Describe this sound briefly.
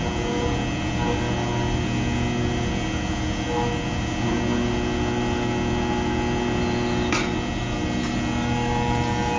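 Large wood lathe running with a steady electric hum while a big maple blank turns, with a few sharp knocks along the way.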